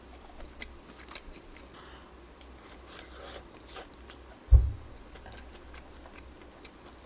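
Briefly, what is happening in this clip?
A person eating close to a microphone: chewing with many small clicks of a metal spoon and chopsticks against bowls.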